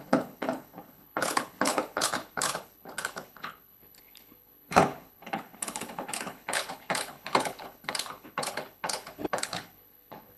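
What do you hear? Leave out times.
Screwdriver driving in the screws that fix the stand to the back of a Samsung JU6800 TV.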